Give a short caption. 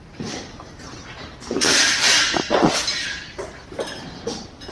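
A run of short, irregular sniffs and snuffles close to the microphone.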